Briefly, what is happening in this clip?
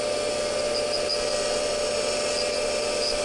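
Cincinnati tool and cutter grinder running with a steady hum while its wheel grinds the outside diameter of an end mill turned in a Rotadex fixture.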